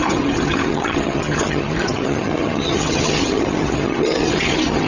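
Spiced water at a rolling boil in a large pot, bubbling with many small irregular pops and splutters.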